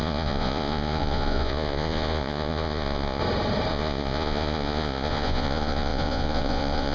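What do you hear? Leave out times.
Suzuki V-Strom 650's V-twin engine running while under way with wind noise.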